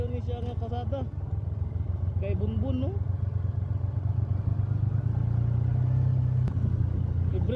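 A vehicle's engine running at low road speed on a rough track, a steady low hum that rises in pitch for about a second and a half past the middle, then settles back.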